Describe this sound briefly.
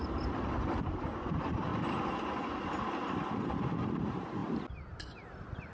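Arrow Dynamics steel roller coaster train running along its track.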